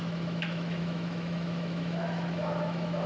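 Farm machine engine running at a steady speed: a constant low drone with two short clicks in the first second.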